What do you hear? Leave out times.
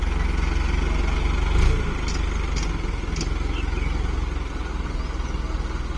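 Mahindra tractor's diesel engine running steadily at low speed as the tractor moves slowly.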